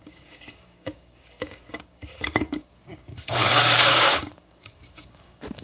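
Small electric blade grinder run in one short pulse of about a second, whirring as it grinds sesame seeds into tahini. Before it come a few light clicks and taps of the grinder being handled.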